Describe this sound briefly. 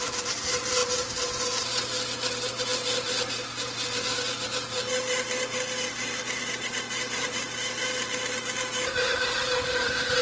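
Metal-cutting band saw running with an MK Morse 10 tpi bimetal blade, cutting dry without coolant through a roller blind's polyester fabric and aluminium tube.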